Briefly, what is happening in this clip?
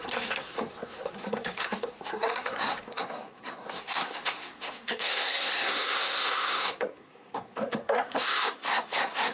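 Workbench tool sounds: irregular scraping and clicking from hand tools.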